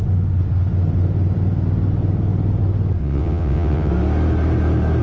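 Mud motor driving a small flat-bottomed boat, its engine running steadily and then rising in pitch as the throttle opens about three seconds in, holding at the higher speed after that.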